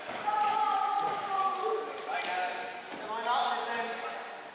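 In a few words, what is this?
whistle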